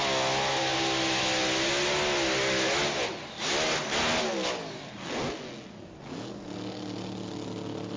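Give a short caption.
Modified pulling tractor's multiple supercharged engines running flat out under load.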